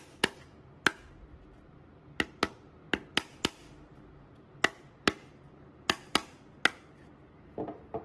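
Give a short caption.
A small double-faced mallet tapping laser-cut wooden panels to seat their tab-and-slot joints.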